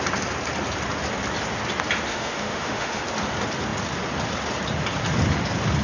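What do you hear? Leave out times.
Steady rain falling.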